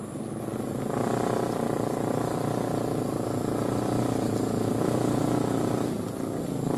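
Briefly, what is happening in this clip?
Road vehicle engines climbing a steep hill: a motorcycle running close by, with heavier oil-palm truck and car engines in low gear behind it, their pitch sliding as they pass.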